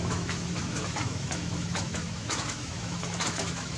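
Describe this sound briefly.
Rain falling on tree leaves.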